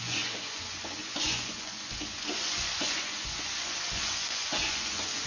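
Chicken pieces with onion and peppers sizzling in a non-stick wok while a spatula stirs them, with repeated scrapes and knocks of the spatula against the pan over a steady hiss of frying.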